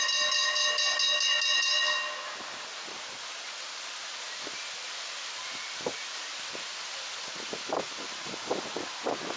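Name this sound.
level crossing bell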